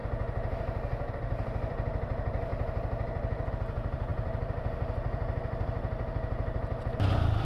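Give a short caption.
Yamaha R15 V3's single-cylinder engine idling steadily.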